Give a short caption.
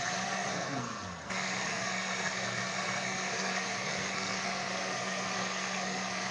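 Countertop blender with a plastic jar blending avocado, tomato, onion and serrano chiles with only a little water into a thick salsa.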